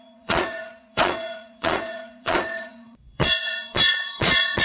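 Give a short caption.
A 9mm AR-9 pistol firing about ten shots at a hanging steel target, each hit answered by the plate ringing.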